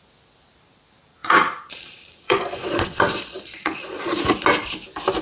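Flathead screwdriver meeting a rusty screw on a gumball machine's metal lid. It lands with one sharp click about a second in, then gives a run of scraping clicks as it works the screw.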